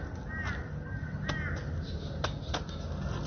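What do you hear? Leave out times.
Rotten, termite-eaten log being levered apart with a tool wedged into its top: scattered faint cracks and crumbling as the soft wood gives.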